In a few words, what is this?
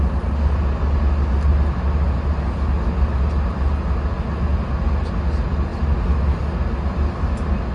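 train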